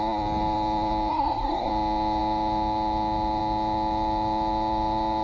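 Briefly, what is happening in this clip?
Two-stroke motorized-bicycle kit engine running under steady throttle while riding, its pitch drifting slightly up and down as the revs change. The engine is running with a doubled base gasket, which the owner says cost it power.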